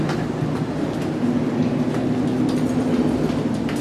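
Steady machine-like running noise with a low hum, and a few faint clinks and knocks over it.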